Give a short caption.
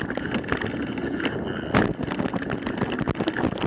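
Mountain bike riding down a rough dirt trail: continuous rumble and rattle of tyres and bike, with frequent sharp knocks from bumps and roots, and wind on the microphone.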